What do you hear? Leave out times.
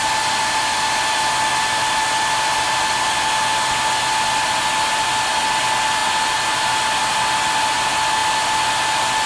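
Large DC cooling fan running from a bench power supply at about 60 V.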